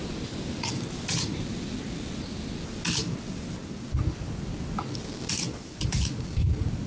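Scattered computer keystrokes and clicks, a few at a time with pauses between, quiet against room tone, with a couple of dull low thumps among them.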